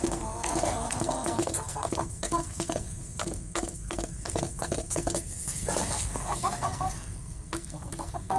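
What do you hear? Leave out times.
Chickens clucking in short low calls, mixed with quick sharp clicks of an aseel rooster's beak pecking grain from a plastic feeder tray.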